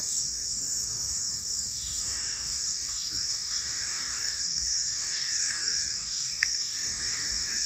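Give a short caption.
A steady, high-pitched chorus of insects singing at dawn.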